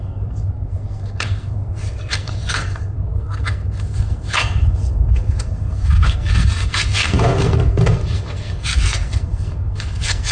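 A small blade scraping and cutting through a fuel filter's pleated paper element, with paper rustling and tearing as strips are pulled away: irregular short strokes, busiest and loudest in the middle. A faint steady low hum runs underneath.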